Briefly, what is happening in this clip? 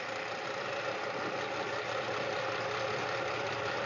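Compact pickup drag truck's engine running at the starting line.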